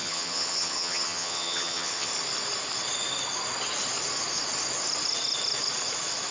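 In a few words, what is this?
insect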